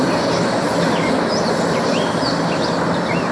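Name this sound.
freight train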